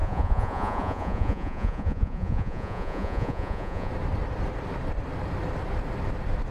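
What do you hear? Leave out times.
Wind buffeting the microphone outdoors: a low rumble that rises and falls in gusts.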